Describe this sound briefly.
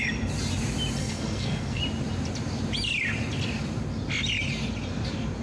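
A starling calling repeatedly.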